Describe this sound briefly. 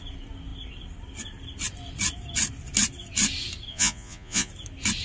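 A series of short, sharp rasping and knocking strokes from preparing ingredients by hand.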